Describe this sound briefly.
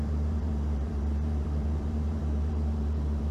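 Turboprop airliner's engines and propellers heard from inside the cabin in cruise.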